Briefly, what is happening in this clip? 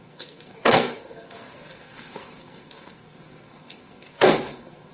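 Plastic water bottle being flipped and landing again and again, a knock each time it hits.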